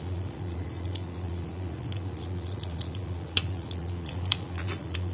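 Hard plastic action-figure parts clicking as an arm is handled and fitted onto the toy, with a few sharp clicks in the second half, over a steady low hum.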